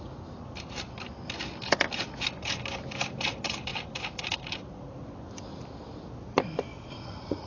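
A quick run of light clicks and taps as the plastic cap and the bolt come off a lithium battery's positive terminal by hand. A few sharper clicks follow near the end.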